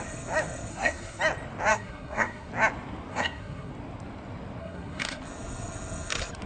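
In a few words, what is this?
bird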